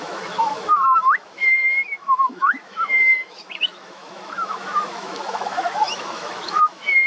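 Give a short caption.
Juvenile pied butcherbird singing: a string of short, clear whistled notes, many gliding up or down in pitch and some held on one pitch, in irregular phrases.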